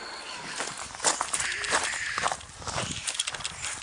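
Footsteps of someone walking on a path, about two steps a second, with rustling.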